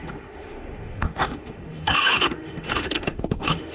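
Handling noise from a GoPro being repositioned: scraping and rubbing against the camera with a few sharp clicks, the loudest scrape about two seconds in.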